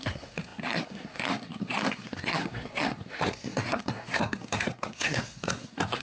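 Hand carving of a wooden spoon: a knife cutting into the spoon's bowl in a quick, irregular run of crisp cuts, a few each second.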